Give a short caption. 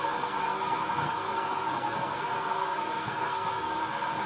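Old lathe running steadily while a large twist drill bores out the hub of a cast propeller: a continuous mechanical whir with a steady high whine.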